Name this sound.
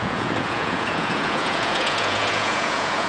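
road traffic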